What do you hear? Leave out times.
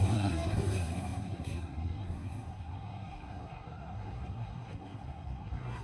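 FGV S-5000 light-rail tram running close by, a low rumble with faint electric whines over it, fading steadily as it moves away.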